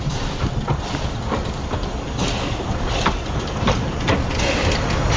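Narrow-gauge steam locomotive and its carriages rolling slowly into a station, with a steady rumble, hissing, and wheels clicking over the rail joints, getting a little louder as the train comes closer.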